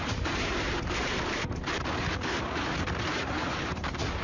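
Strong typhoon wind blowing in gusts and buffeting the microphone, a loud, dense rush of noise with brief dips between gusts.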